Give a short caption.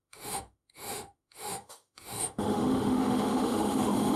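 Hand file rasping back and forth across a small metal switch lever held in a vise.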